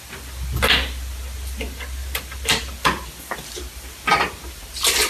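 A plastic jug set down on a table with a thud, then several light knocks and clinks as a measuring cup and plastic funnel are handled. Near the end, liquid is poured from the cup through the funnel into a plastic spray bottle.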